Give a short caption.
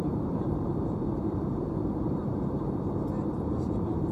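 Steady jet airliner cabin noise in flight: the even roar of engines and airflow, with a low steady hum.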